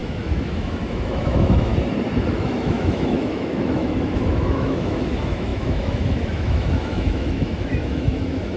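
Freight train of intermodal wagons loaded with containers and semitrailers rolling past close by: a steady rumble of wheels on the rails with a rapid clatter of short knocks, easing off slightly near the end.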